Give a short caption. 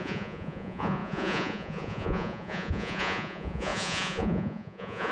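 Steel plastering trowel scraping and swishing across wet plaster in a series of short strokes, with a couple of duller knocks as the trowel works the hawk and wall.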